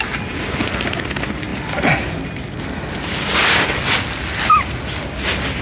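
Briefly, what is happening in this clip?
Small animals moving about on artificial turf: light pattering and rustling.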